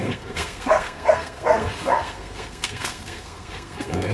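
Rottweiler barking in a quick run of about five short barks, roughly three a second, while working a spring pole. A few sharp clicks follow near three seconds in.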